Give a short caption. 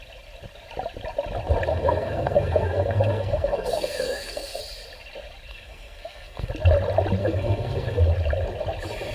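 Scuba regulator breathing underwater.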